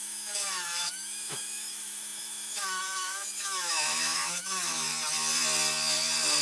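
Dremel rotary tool with a thin cutting wheel running at high speed and cutting into the wood of a guitar neck at the nut channel. Its whine sags and recovers in pitch several times as the wheel bites into the cut, over a steady hiss of cutting.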